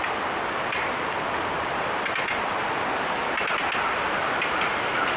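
White-tailed deer crunching corn kernels: short, sharp crunches in small clusters, the loudest group about three and a half seconds in, over a faint steady hiss.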